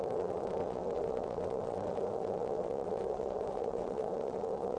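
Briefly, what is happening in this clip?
Steady static-like noise, unchanging in level, with a faint low hum beneath it.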